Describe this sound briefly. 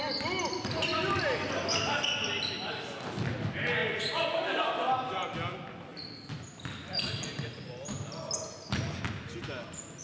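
Basketball game in a gym: the ball bouncing on the hardwood floor and players' shouts and calls, echoing in the large hall.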